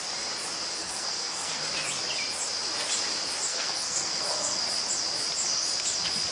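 Forest insects trilling steadily in one high band, with a pulse repeating about three times a second; the trill cuts off shortly before the end.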